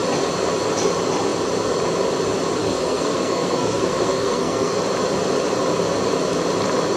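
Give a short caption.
Papaya and fish soup at a rolling boil in an aluminium pot: a steady bubbling hiss with a few faint ticks.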